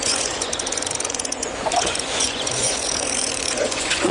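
Spinning reel being cranked to retrieve a lure, its gears ticking rapidly. A short, louder sound comes near the end.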